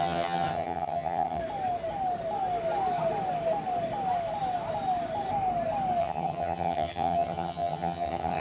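An emergency vehicle's siren sounding a rapid, repeating falling sweep, about three sweeps a second, over street noise.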